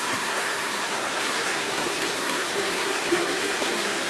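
Water gushing steadily from a pipe outlet into a concrete tank, splashing onto a bed of wet coffee beans.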